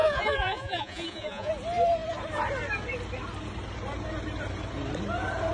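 Voices of several people talking and calling over one another, no words clear, over a steady low background rumble.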